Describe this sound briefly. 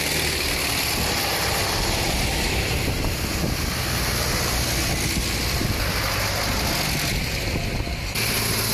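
A procession of diesel tractors driving past close by on a country road, one after another.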